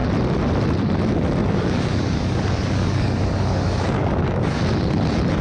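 Propeller aircraft in flight heard through its open jump door: loud wind blasting the helmet camera's microphone over a steady low engine and propeller hum.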